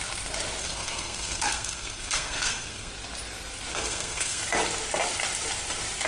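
Chopped onion, green chillies and curry leaves frying in hot oil in an aluminium pot, a steady sizzle, with the clinks and scrapes of a steel spoon stirring them now and then.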